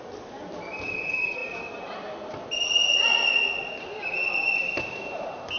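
A sports whistle blown in four steady, high blasts of around a second each, the second the loudest, as a rally ends and the point is called. A single sharp ball strike sounds about four and a half seconds in, over a low crowd murmur in an echoing hall.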